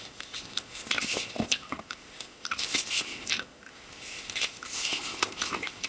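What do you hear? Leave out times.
Close-miked wet mouth sounds of licking and eating soft-serve vanilla ice cream from a cone: irregular sharp smacks and clicks of the lips and tongue, with short hissy slurps.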